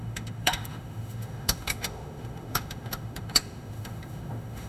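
Open-end wrenches clinking against a brass fuel-line fitting as it is tightened: about ten light, sharp metal clicks at uneven intervals over a low steady hum.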